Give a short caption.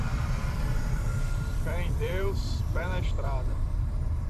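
Steady low rumble of a car driving at road speed, heard from inside the cabin.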